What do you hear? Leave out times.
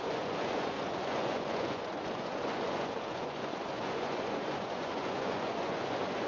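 Wind rushing over the microphone of a camera moving at speed along a road.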